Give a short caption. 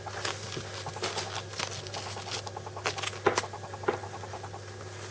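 Senegal parrot chicks about a month old giving short bursts of soft, rapid pulsing calls, with scratching of claws on a towel and a steady low hum underneath.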